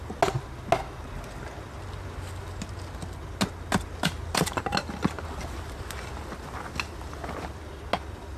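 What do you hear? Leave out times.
Wooden baton hammering on the spine of a small fixed-blade knife (Heidi Production Knife No.1) to drive it through a piece of wood on a chopping stump.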